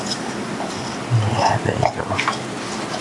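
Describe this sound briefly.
Light scraping and small knocks of a plastic mixing cup against a silicone mould as wet Jesmonite is scooped and worked into it, over a steady room hiss.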